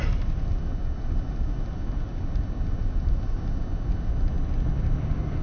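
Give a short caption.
Vehicle engine and tyre noise heard from inside the cabin while driving on a paved road: a steady low rumble.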